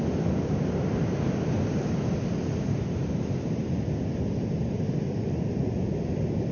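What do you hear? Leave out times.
Heavy Pacific storm surf breaking continuously in a steady, unbroken wash of noise, with wind blowing across the microphone.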